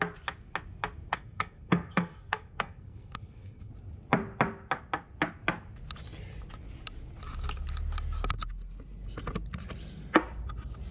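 A small hand tool tapping quickly along a fiberglass sailboat keel, about four to five taps half a second in runs. This is a tap test to find hollow voids inside the keel: some taps ring with a short low tone, others are dull. A low rumble comes in about two-thirds of the way through.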